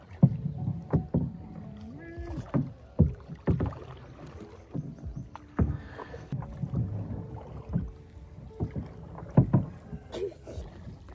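A heavy wooden paddle worked from a small boat: irregular knocks and splashes, roughly one every second or two, as the blade goes into the water and the shaft bumps the boat.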